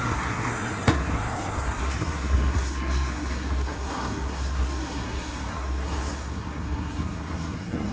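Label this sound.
room ambience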